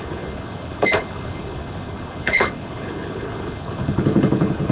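Keys pressed twice on a Sam4S NR-510R cash register keyboard, about a second and a half apart, each press giving a click and a short high beep.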